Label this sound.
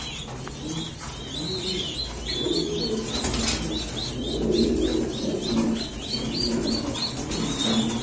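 pigeon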